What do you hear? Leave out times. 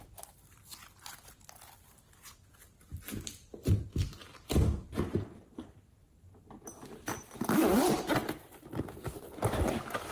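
Hands handling small plastic containers and toys: a steady run of clicks, taps and crinkles.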